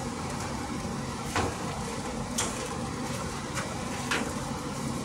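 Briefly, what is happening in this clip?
Scattered light clicks and knocks of hands working on parts inside an opened LG Multi V air-conditioner outdoor unit, about six in all.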